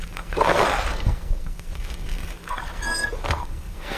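Water splashing and sloshing against the side of a small boat as a hooked peacock bass thrashes at the surface and is landed by hand, with a few light knocks. A short high-pitched tone sounds about three seconds in.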